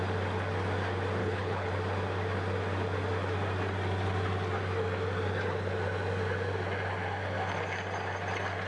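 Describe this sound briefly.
Borewell drilling rig running steadily: a heavy machine hum under a continuous noisy clatter of the drill at work.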